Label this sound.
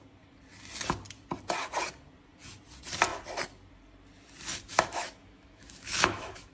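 knife chopping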